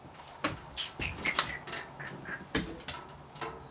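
A few light knocks and clicks, spaced irregularly, with a couple of faint short squeaks in between.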